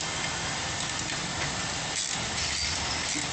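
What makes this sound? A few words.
hand tool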